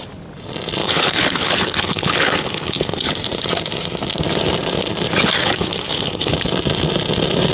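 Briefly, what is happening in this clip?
A knife is batoned down through a split of dry wood on a chopping block: a run of sharp wooden knocks and cracking splits.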